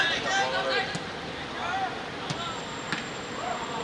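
Footballers shouting and calling to each other on the pitch, with a few sharp knocks of the ball being kicked, the last as a shot at goal. A faint high steady whine comes in over the last second and a half.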